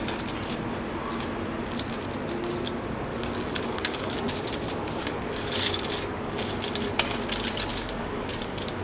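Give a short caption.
Fork and spoon tearing into a flaky baked roti prata pastry on aluminium foil: a run of crisp crackles and foil crinkles, with light clicks of the metal cutlery against the foil.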